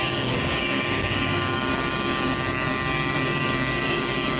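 Electric tattoo machine buzzing steadily as the needle works the skin.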